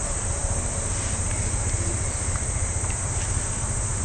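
Steady outdoor background noise: a constant high hiss over a low rumble, with a few faint ticks a little past the middle and no distinct event.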